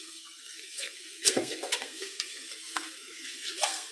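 Clothing rustling and shuffling bodies as a limp man is held and lowered to the floor, a steady crackly rustle with several light knocks and clicks, the sharpest about one and a half seconds in.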